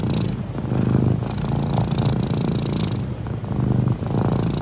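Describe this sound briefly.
Tabby cat purring steadily.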